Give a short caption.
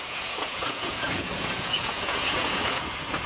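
Steam-hauled passenger train running on the rails, heard from a coach: a steady rush of wheel and track noise with clicking from the rails.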